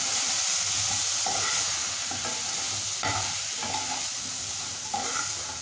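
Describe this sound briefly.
Drumstick pieces, tomato and spices frying in oil in a pot, sizzling steadily while a ladle stirs them, with sharp clinks of the ladle against the pot.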